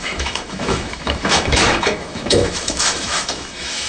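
Handling noises from a padded chiropractic tilt table as a person settles back against it and its headrest is adjusted: soft rustling and small knocks, with two sharper clunks just before and just after the halfway point.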